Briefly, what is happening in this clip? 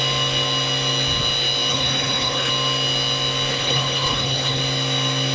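CNC milling machine's spindle running at speed while a pointed engraving cutter scribes a shallow pass into a steel muzzle brake.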